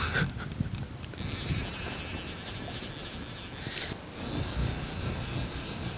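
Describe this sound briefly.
Steady high-pitched insect buzzing over a rushing hiss and a low rumble.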